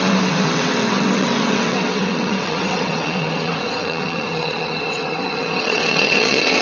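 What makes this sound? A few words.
road traffic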